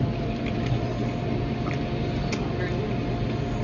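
Steady low hum of restaurant room noise with a thin steady tone running through it, and a few faint light clicks.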